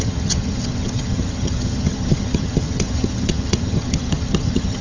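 Light irregular clicks and taps from a small plastic glitter container being handled and tapped to shake glitter into slime, a few a second, over a faint steady hum.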